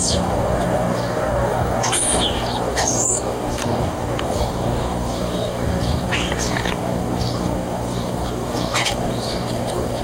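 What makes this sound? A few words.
bird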